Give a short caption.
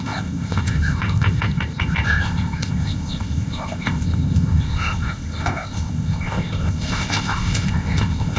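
Large kitchen knife chopping long beans on a wooden cutting board.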